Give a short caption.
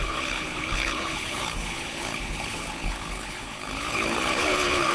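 Modified Honda CRF230 dirt bike's air-cooled single-cylinder four-stroke engine under hard riding, its revs repeatedly climbing and dropping through the gears.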